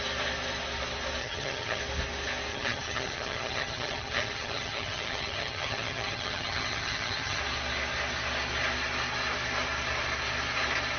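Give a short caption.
Portable cylinder boring bar running steadily, its motor humming as the cutter bores a cylinder of a 327 small-block Chevy block 0.060 in oversize, renewing the cylinder wall.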